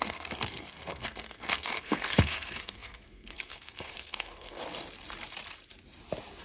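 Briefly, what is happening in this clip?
Thin tissue wrapping paper crinkling and rustling as it is folded back and handled.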